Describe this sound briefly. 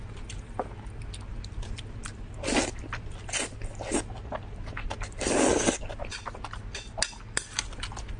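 Close-miked eating of mipi rice-skin noodles in sesame sauce: wet chewing and mouth clicks throughout.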